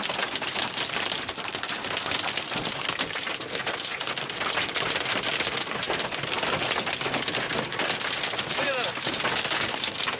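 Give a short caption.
Hailstones pelting a vehicle's roof and windshield, heard from inside the cab as a dense, continuous clatter of rapid impacts over the rushing noise of the storm.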